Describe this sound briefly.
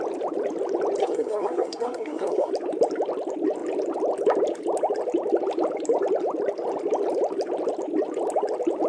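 Aquarium air bubbles rising through water, a steady continuous bubbling made of many tiny rapid pops and gurgles.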